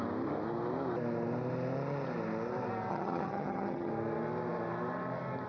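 Engines of several folkrace cars revving hard on a dirt track, the pitch repeatedly climbing and dropping as the drivers accelerate and lift off; the sound changes abruptly about a second in.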